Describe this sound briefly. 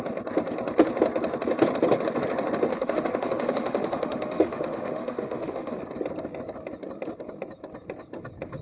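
4-inch scale McLaren steam traction engine running as it is driven, with a fast, even mechanical beat.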